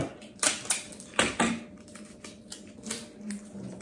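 Irregular light clicks and rustles of hands handling plastic eggs, paper coffee filters and tape, the sharpest about one and a half seconds in.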